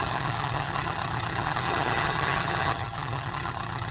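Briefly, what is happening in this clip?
Mahindra Arjun Novo 605 DI-MS tractor's diesel engine running under load, its revs repeatedly rising and falling as it strains to pull a loaded trolley out of deep mud.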